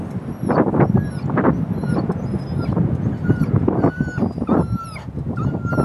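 A dog whining in short, high-pitched whines, over irregular thuds of footsteps through heather and the rumble of wind on the microphone.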